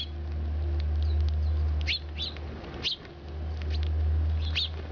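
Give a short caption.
Eurasian tree sparrows chirping in short, high notes, singly and in quick twos and threes.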